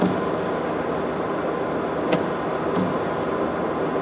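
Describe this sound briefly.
Car driving on an expressway, heard from inside the cabin: steady tyre and road noise.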